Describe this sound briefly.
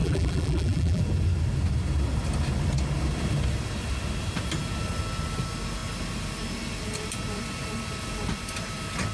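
Floatplane's piston engine and propeller running while taxiing on the water, heard from inside the cabin.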